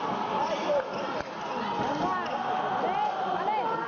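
Many short, squeaky chirps that rise and fall in pitch, from athletic shoes squeaking on the fencing floor, over a steady bed of background voices. There are a couple of sharp clicks about a second in.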